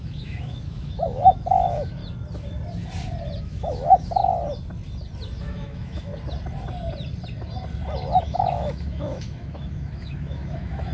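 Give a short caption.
Spotted dove cooing in its cage.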